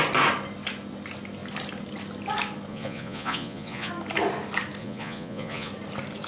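Bare hand squeezing and turning cubed chicken in a wet yogurt, soy sauce and tomato paste marinade in a glass bowl: soft, irregular wet squelching, with a couple of louder clicks in the first half-second.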